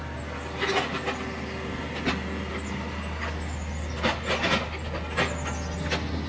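Kubota KX91-2 mini excavator's diesel engine running steadily under hydraulic load. The bucket scrapes and clatters against pit gravel several times as the excavator spreads it.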